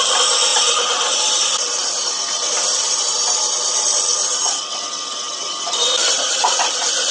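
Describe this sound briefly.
Band saw cutting through a thick wooden board along a curved line: a steady sawing noise with a few brief dips in level.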